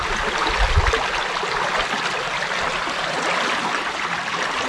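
Water rushing steadily out through a breach blasted in a beaver dam, the pond draining down the channel. A brief low rumble about a second in.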